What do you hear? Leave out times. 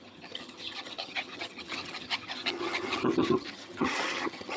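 Border collie puppies panting as they play.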